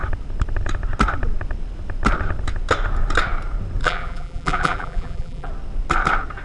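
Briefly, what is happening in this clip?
Paintball markers firing, sharp pops in irregular strings of rapid shots.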